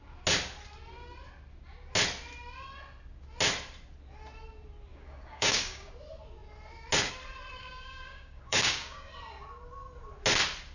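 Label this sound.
airsoft pistol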